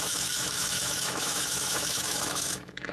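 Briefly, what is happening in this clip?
Dry rice grains poured from a plastic bag through a funnel into a small fabric bag, a steady hiss of running grains while filling a rice-bag seam press. It comes in three long pours broken by brief pauses.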